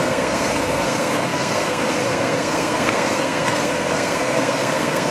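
River water rushing steadily over shallow rock ledges and small cascades.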